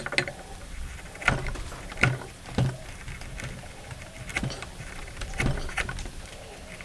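Steel chisel pared by hand through wood in a housing joint: irregular scraping cuts with about half a dozen sharp cracks as fibres shear and chips break away.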